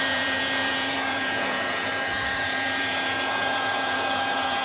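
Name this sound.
hair dryer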